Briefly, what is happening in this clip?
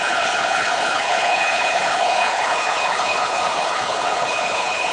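Handheld blow dryer running steadily on its cool setting: an even rush of air with a thin, steady high whine from the fan motor.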